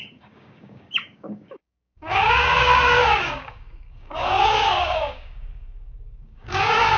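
A few short, sharp chirps, then, after a brief break, an animal giving three loud, harsh, drawn-out calls about two seconds apart, each rising and then falling in pitch.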